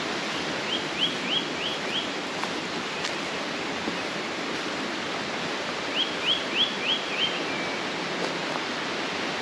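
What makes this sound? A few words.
songbird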